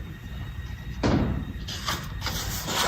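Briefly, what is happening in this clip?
A picture-book page being turned.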